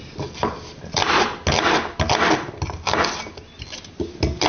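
Cleaver chopping a red onion on a wooden cutting board: a series of sharp knocks as the blade goes through the onion and strikes the board, irregularly spaced, about two or three a second.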